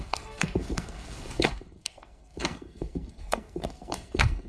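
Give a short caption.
Pink fluffy slime pressed and kneaded by hand, with irregular sticky crackles and pops as trapped air bursts and the slime pulls apart.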